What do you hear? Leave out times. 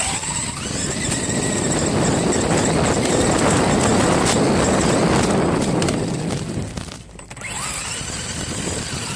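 Onboard sound of a Traxxas Slash Fox 4WD 1/10-scale short-course RC truck being driven, with its electric motor whining up and down in pitch under a loud rush of wind and tyre noise at the mounted camera.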